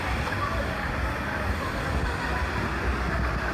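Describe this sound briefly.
Water-park ambience: a steady rush of water with wind buffeting the microphone and faint voices in the background.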